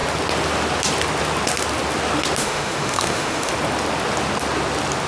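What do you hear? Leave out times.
Wood campfire crackling: irregular sharp pops and snaps over a steady low hiss.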